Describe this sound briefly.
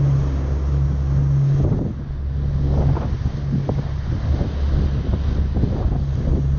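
Ferry under way: a steady low engine drone with wind buffeting the microphone and the rush of water.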